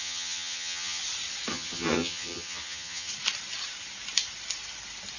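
Pancake batter frying in plenty of hot oil in a pan: a steady sizzle with a few sharp crackles of spattering oil in the middle. A brief lower sound comes about one and a half seconds in.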